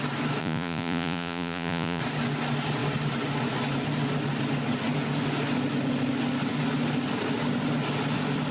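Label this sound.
V8 engine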